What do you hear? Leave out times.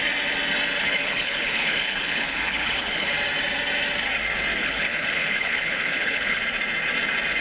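Steady whir of the small electric motors and gearing of a radio-controlled scale-model Cat 966 wheel loader as it drives back and forth.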